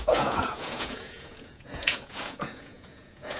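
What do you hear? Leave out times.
A knife blade scraping and rubbing as it is worked at a wrist restraint.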